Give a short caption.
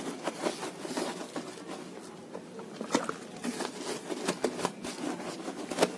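A paint brush scrubbing shampoo lather over a motorcycle's engine casing and frame: a run of quick, irregular scrubbing strokes.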